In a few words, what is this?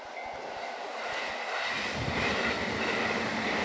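train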